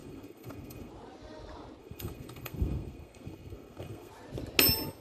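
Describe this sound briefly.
Handling noise from a rotary hammer drill being turned over and worked at its chuck: scattered clicks, taps and knocks of plastic and metal parts.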